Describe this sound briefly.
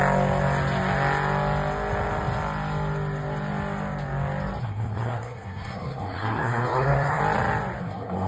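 Motor vehicle engine running, its pitch rising and falling.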